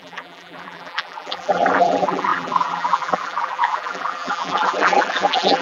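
Wind buffeting the microphone, starting about two seconds in after near silence, with scattered scuffs of sneakers on the rubber runway as the thrower steps through a crossover.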